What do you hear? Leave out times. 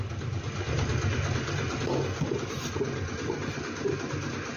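Electric blender grinding slices of bread into crumbs, its motor running in two bursts.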